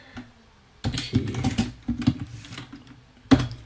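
Typing on a computer keyboard: a quick run of keystrokes starting about a second in, then a single louder click near the end.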